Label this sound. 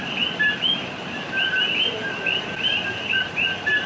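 frog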